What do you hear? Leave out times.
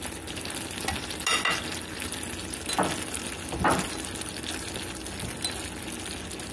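Pork belly in a clay pot sizzling steadily on the stove.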